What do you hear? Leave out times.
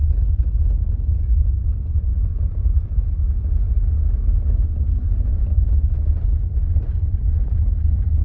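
Gale-force wind buffeting the microphone without a break, a deep flickering rush, over the hiss of rough sea and the ship's churning wake.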